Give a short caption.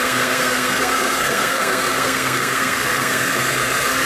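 A kitchen knife slices through a red onion onto a wooden cutting board.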